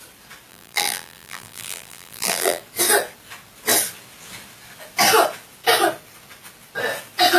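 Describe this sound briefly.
A person coughing.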